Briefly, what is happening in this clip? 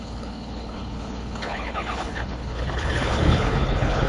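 The 240 hp Cummins diesel engine of a 2006 JCB 722 articulated dump truck idles.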